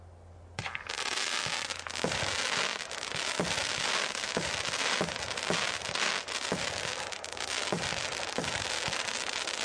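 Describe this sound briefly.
A 50-shot consumer fireworks cake (Zeus Monsoon Blast) firing.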